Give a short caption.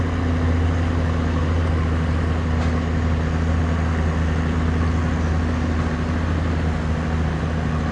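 Allis-Chalmers D19 tractor engine working hard under load, pulling a weight-transfer sled.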